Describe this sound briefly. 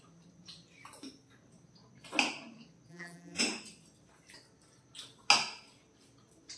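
Eating with metal spoons from plates of gravy-soaked parotta.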